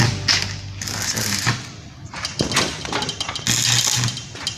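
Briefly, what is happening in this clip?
Irregular knocks and clicks with a few short rattling, scraping bursts: hands-on work with tools and metal parts.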